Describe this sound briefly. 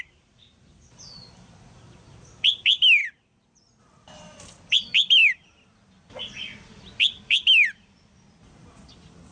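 Female red-whiskered bulbul calling 'jiak' in a cage.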